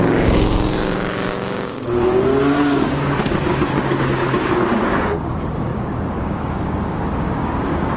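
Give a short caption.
Several performance cars, among them Ford Mustangs and a Subaru Legacy GT, pulling away and accelerating past one after another, engines revving with the pitch rising and falling several times.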